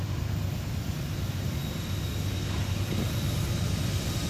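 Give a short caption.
Diesel-electric freight locomotives working hard up a steep grade, a steady heavy engine rumble that grows louder as they approach.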